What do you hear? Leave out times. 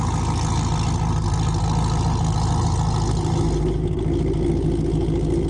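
Supercharged V8 of a Cadillac CTS-V at full throttle: the revs climb, drop at each upshift and climb again through the gears.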